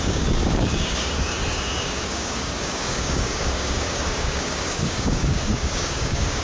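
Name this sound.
vehicle horn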